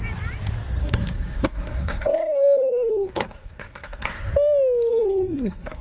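Stunt scooter wheels rolling on concrete with a few sharp knocks from the deck and wheels. Then come two long, loud, falling shouts of "ohhh" as the onlookers react to a trick.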